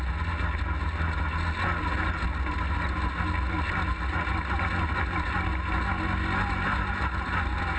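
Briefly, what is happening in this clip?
Dirt bike engine running at low, steady revs while riding slowly over rock.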